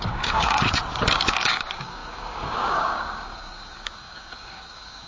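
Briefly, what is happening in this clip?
Dashcam audio from a car driving in traffic.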